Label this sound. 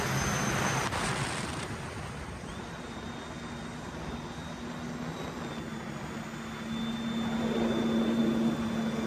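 jet ski engine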